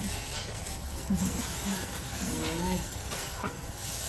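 A woman's short appreciative 'mmm' hums while eating a hot dog, one about a second in and another near the three-second mark, followed by a single sharp click.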